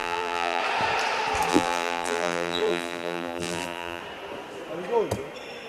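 Crowd chatter and murmur in an indoor sports hall, with faint voices and two sharp thumps, one about one and a half seconds in and one near the end.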